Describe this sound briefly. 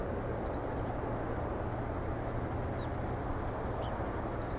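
Airbus A330 jet airliner on final approach and landing.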